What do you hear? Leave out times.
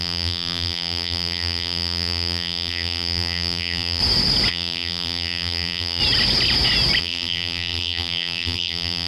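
Steady high-pitched insect drone, like crickets or cicadas.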